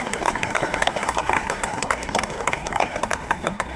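Crowd applauding: many irregular hand claps that thin out toward the end.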